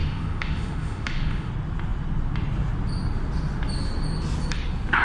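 Chalk tapping and scratching on a blackboard as a heading is written, over steady room noise. A faint high chalk squeak sounds partway through, and a short louder rasp comes near the end.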